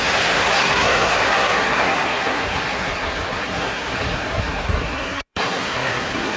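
Street traffic noise, with a passing vehicle swelling louder about half a second in, and faint voices of passers-by later on. The sound drops out completely for a split second about three-quarters of the way through, at an edit.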